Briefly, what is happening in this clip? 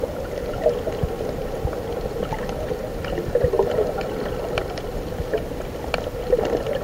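Muffled underwater ambience picked up by a camera held under water while snorkelling over a coral reef.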